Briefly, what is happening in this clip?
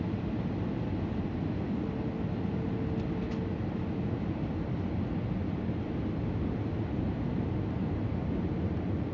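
Steady cabin noise of an Airbus A320-family airliner on approach: jet engines and rushing air heard from inside the cabin.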